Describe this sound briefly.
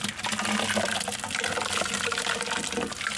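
Thick blended tomato gravy pouring from a mixer-grinder jar into a large cooking pot, with many wet splats and slops.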